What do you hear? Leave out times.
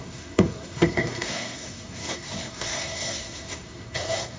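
Hands rubbing and sifting Siberian motherwort seeds across a fine sieve screen in a wooden frame: a dry, patchy rustling scrape as the dust is worked through the mesh and the seeds stay on top.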